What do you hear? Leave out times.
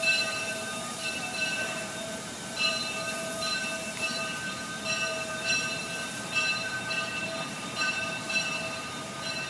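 Granite Rock Company #10, an 0-6-0 tank steam locomotive, hissing steam with a steady whine.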